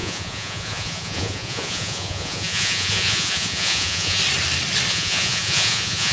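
Marinated chicken strips sizzling in hot oil in a nonstick frying pan on high heat, stirred and scraped with a silicone spatula. The sizzle grows louder about two and a half seconds in.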